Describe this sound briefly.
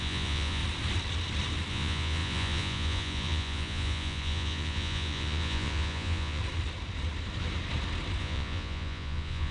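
Ducati Multistrada motorcycle running steadily on the road, its engine under a heavy, even rush of wind and road noise.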